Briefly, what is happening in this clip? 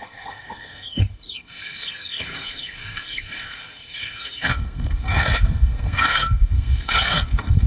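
A trowel scraping and slapping wet cement mortar onto a brick pond wall.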